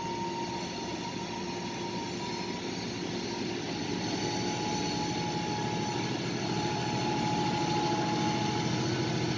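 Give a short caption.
Diesel switcher locomotives running and moving on the rails.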